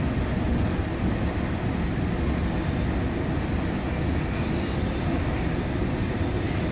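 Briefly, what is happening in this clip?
Steady running noise of a commuter train heard from inside a passenger coach: wheels rolling on the rails.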